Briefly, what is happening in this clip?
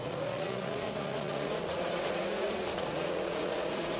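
Rally car engine heard from inside the cockpit under hard driving: the revs climb through the gears and drop sharply at each shift or lift, over and over, with steady road and tyre noise and a few sharp ticks.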